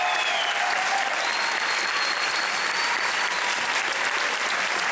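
Audience applauding steadily, with a couple of long high calls heard above the clapping.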